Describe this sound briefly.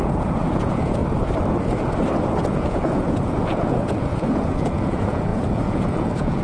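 Steady wind rush buffeting the microphone of a camera carried on a moving mountain bike, a dense, low, unbroken noise.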